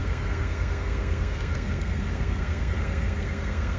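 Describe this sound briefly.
Steady loud drone of a container ship's engine-room machinery running, deep and even, with a thin high steady whine over it.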